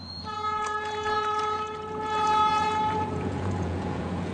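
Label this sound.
train horn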